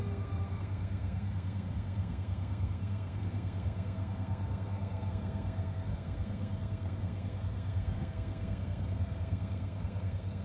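Skid steer loader's engine running steadily at low speed as the machine creeps forward, a continuous low hum.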